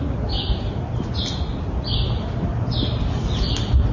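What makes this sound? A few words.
bird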